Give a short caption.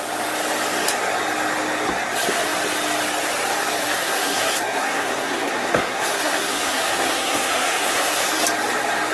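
Carpet cleaning machine running steadily on carpeted stairs.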